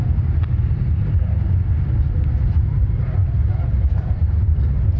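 Steady low rumble with faint voices of people in the background.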